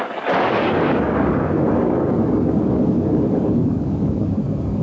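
A sudden loud boom about half a second in, followed by a long, deep rumble that holds loud while its higher part slowly fades.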